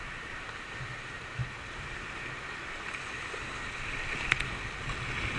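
Rushing whitewater river around a kayak, with paddle strokes splashing; the water grows louder in the second half as the boat runs into rougher water. A single sharp knock about two thirds of the way through.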